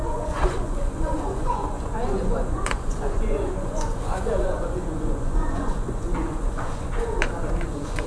waiting room, gare de l´est
gare de l´est, waiting room, warteraum